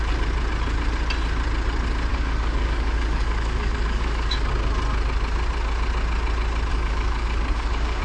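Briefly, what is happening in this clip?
Heavy machine engine idling steadily, a constant low rumble that holds its pitch throughout.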